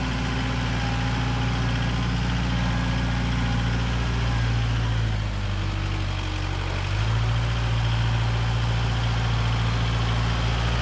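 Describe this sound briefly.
Heavy engine running at a steady speed.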